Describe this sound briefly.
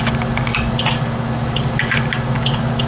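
Scattered sharp clicks of a computer mouse and keyboard: middle-button presses, scroll-wheel ticks and a key press, a few coming close together. A steady low electrical hum lies underneath.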